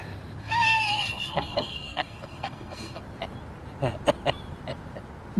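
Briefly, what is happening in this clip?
Beer being drunk from cans: small sips, gulps and can clicks.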